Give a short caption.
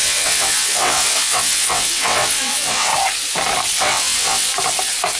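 Oyster mushrooms sizzling in butter in a skillet while a spatula stirs them, scraping and knocking against the pan again and again.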